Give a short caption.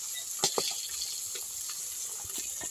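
Small irregular clicks and taps as garlic cloves and onions are cut on a boti blade, over a steady high hiss.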